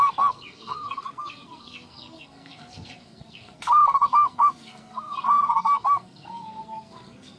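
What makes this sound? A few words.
zebra dove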